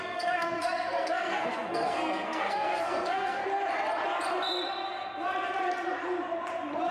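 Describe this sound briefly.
Live basketball play on a hardwood court: the ball bouncing and players' feet on the floor, with two short high-pitched chirps.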